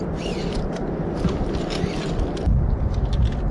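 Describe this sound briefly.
Metal climbing gear (carabiners and protection on the rack and belay) clinking and jingling now and then, with the rope sliding, over a low rumble of wind or handling on the microphone. There are a few dull thumps.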